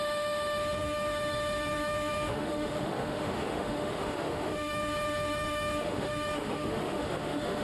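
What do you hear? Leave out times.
The electric motor and propeller of a Multiplex EZ Star model plane whining steadily in flight, heard from the onboard camera, with wind rushing past.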